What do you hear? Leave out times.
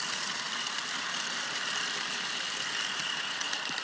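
Small live steam garden-railway locomotive running with its log train, a steady hissing chuff with rattling and ticking from the wheels and wagons.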